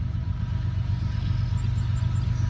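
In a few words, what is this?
freight train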